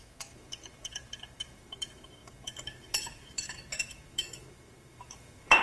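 Wire whisk clinking and scraping against a small glass bowl as vinaigrette is scraped out of it: a rapid, irregular run of light clinks. Near the end comes a louder clatter with a short ring as the glass bowl and whisk are set down on the stone counter.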